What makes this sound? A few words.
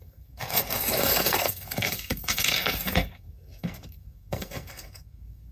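jewelry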